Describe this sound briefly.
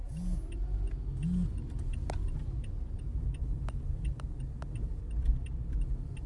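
Car ride, heard from inside the cabin: a steady low engine and road rumble, with a few faint clicks.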